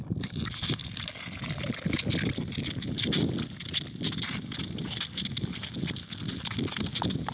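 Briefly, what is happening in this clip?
Egg frying in a small pan over an open wood fire.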